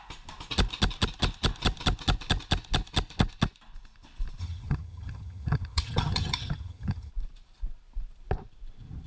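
Paintball marker firing: a rapid, even string of shots at about eight a second for roughly three and a half seconds, then scattered single shots.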